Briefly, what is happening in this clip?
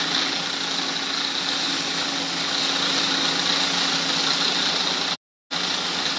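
Motor-driven water pump running steadily, with its hose jet hissing as it sprays hard across a concrete pen floor.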